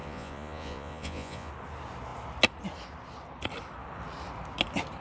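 Pickaxe striking into hard, stony soil: a series of sharp clacks about a second apart, the loudest about halfway through, as the digger works around a stone. A steady hum of road traffic runs underneath.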